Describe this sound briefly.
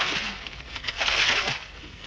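A swimmer's arm strokes splashing through pool water.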